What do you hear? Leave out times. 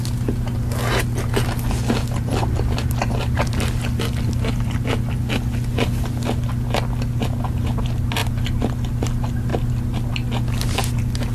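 Close-up chewing of crispy fried chicken: scattered wet crunches and mouth clicks over a steady low hum.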